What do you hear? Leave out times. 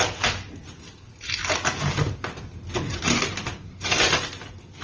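Plastic cling film being pulled from its roll and stretched crinkling over a plastic bowl, in irregular crackling bursts with a few knocks.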